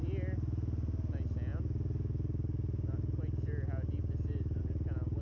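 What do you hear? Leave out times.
ATV engine running steadily under load as the quad wades through deep water. Water is pushed aside at its wheels and body.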